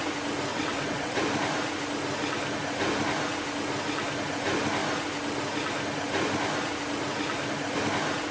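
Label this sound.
hum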